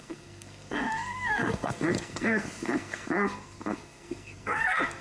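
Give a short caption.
Newborn puppies whimpering and squeaking.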